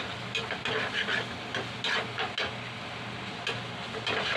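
Metal spatula scraping and tapping against a metal frying pan while stirring dried fish, tomato and egg, in irregular strokes with a pause of about a second midway. A soft frying sizzle runs underneath.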